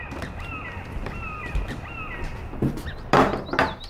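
Birds calling over and over in short, falling calls about twice a second. About three seconds in, two loud sharp knocks come half a second apart.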